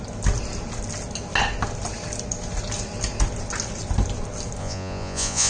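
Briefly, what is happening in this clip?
Kitchen handling sounds as marinated raw pork is worked by a gloved hand in a ceramic dish and laid on a foil-lined baking tray: scattered sharp clicks and knocks.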